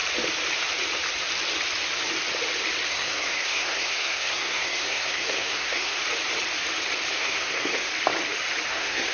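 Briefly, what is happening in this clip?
Steady rush of running water, like a stream, with an even hiss and only a few faint knocks.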